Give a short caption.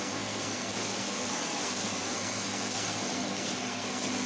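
Large-format inkjet banner printer running: the print-head carriage sweeps back and forth across the banner media over a steady mechanical hum.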